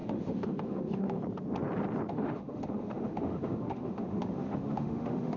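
Horse pulling a carriage along a paved street, its hooves clip-clopping steadily over the rumble of the wheels.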